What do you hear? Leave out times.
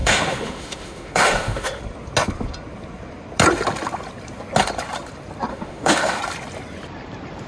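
An axe chopping into the ice sheet at the water's edge.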